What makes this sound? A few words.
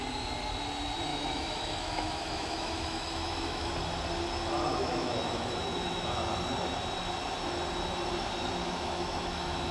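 RC helicopter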